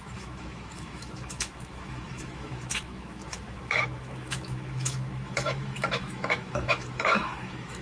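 Close-up eating sounds: chewing and slurping of pancit canton noodles, with scattered small clicks of metal forks on a wooden board. The clicks are sparse at first and come thicker from about halfway through.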